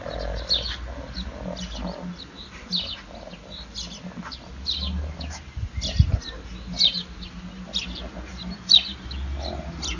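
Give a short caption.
Small birds chirping.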